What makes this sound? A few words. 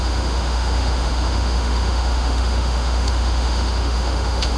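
truck engine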